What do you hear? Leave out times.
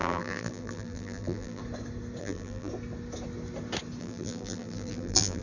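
Scattered light metallic clinks and taps, like tools and parts being handled, with a steady low hum underneath.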